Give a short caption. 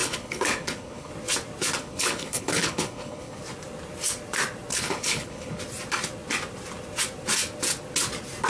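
A tarot deck being shuffled by hand.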